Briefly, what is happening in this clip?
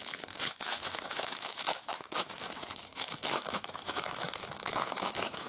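Foil trading-card pack wrapper being torn open and crinkled by hand: a dense, irregular crackling rustle of thin metallic film.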